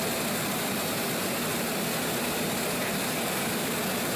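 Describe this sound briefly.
Pressurised paraffin blowlamps burning with a steady, loud rushing noise as they heat the cylinder heads of a Gardner hot-bulb oil engine before it is started.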